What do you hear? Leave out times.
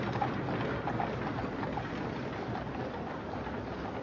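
Street ambience: a steady rumble and clatter of horse-drawn vehicles rolling past.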